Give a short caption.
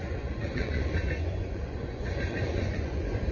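Loaded covered hopper cars of a freight train rolling past: a steady low rumble of steel wheels on rail.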